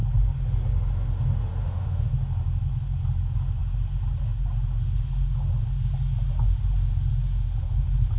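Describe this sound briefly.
Steady low rumble of a motorboat under way at slow cruising speed, engine and wind noise on the bow together.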